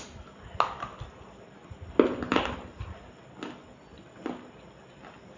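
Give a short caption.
Close-up mouth sounds of chewing a soft piece of black clay that has been soaked for two days.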